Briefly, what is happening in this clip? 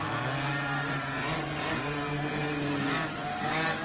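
Several 50cc two-stroke youth motocross bikes race around the dirt track, their engines revving up and down with the throttle.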